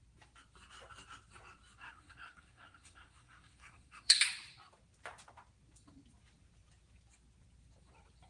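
A bulldog panting, then about four seconds in one sharp, loud click from a training clicker, followed a second later by a fainter tap.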